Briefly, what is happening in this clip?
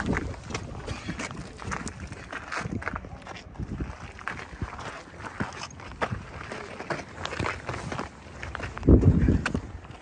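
Footsteps scuffing and crunching on bare sandstone rock, with faint voices in the background.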